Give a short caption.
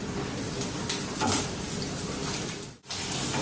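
A rice roti frying in a nonstick pan on a gas stove: a faint steady sizzle.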